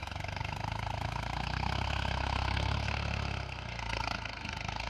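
Massey Ferguson 240 tractor's three-cylinder diesel engine running under steady load while pulling an 11-tine cultivator through the soil. It has a fast, even exhaust beat through a bent-type silencer and grows louder over the first two seconds.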